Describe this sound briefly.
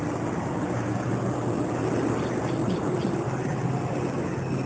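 Steady low background drone, with a few faint scratches of a marker pen writing on a whiteboard.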